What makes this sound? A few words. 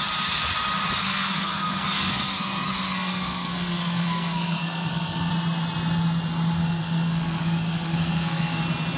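jet engine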